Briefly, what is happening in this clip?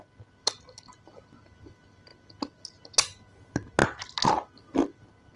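Close-up mukbang eating and handling sounds: soft food balls picked from a plastic bowl, squished between fingers and chewed. They come as a string of sharp wet clicks and squishes.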